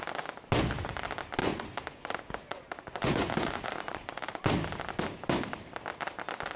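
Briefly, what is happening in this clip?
Aerial fireworks: shells bursting one after another in a steady barrage of sharp bangs, several close together at times, with crackling between the louder reports.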